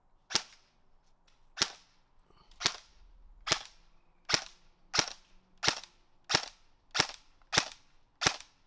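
Battery-powered BCM airsoft rifle firing single shots, about a dozen sharp cracks. They start about a second apart and quicken to well under a second apart toward the end.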